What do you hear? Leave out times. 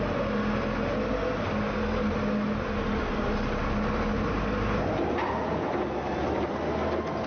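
Wheel loader's diesel engine running with a REMU hydraulic screening bucket.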